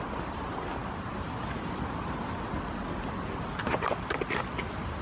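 A man making a quick run of kissing sounds at a goat kid: several short lip smacks about four seconds in, over a steady background hiss.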